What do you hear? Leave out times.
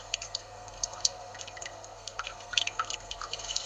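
Water splashing and dripping in a shallow stone bird bath as a male Narcissus flycatcher bathes: a dense, irregular patter of small droplet ticks, fairly faint, over a low steady hum.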